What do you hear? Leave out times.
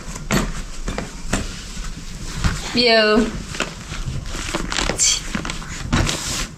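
Zipper on a child's backpack being pulled, a short rasp with clicks and rustling as the bag is handled.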